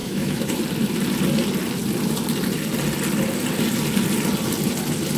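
Pot of okra stew simmering, a faint steady bubbling.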